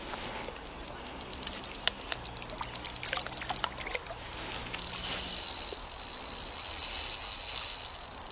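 Insect chirring outdoors: a fast, even pulsing buzz with a thin steady tone beneath it, starting about four and a half seconds in. Before it, faint scattered light clicks and ticks.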